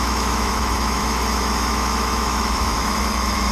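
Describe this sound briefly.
Tractor engine idling steadily.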